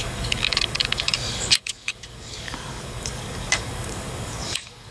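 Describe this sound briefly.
Outdoor background noise with a steady low rumble and a run of faint ticks.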